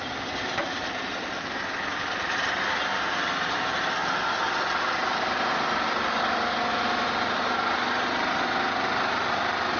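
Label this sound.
truck engine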